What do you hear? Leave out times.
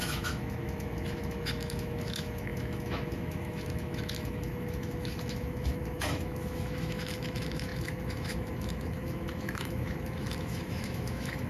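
A cat eating dry kibble from a dish: irregular small crunches and clicks as it chews.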